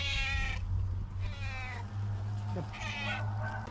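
Tuxedo cat meowing loudly three times, about a second apart: a hungry cat asking to be fed.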